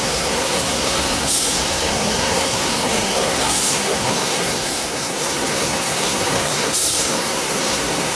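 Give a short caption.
Wilcom AutoTuft robotic tufting machine running, a steady mechanical hum and chatter like a sewing machine.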